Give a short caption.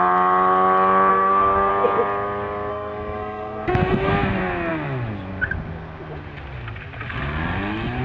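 Rally car engines revving hard. The pitch climbs, drops back at each gear change or lift, and climbs again, over and over.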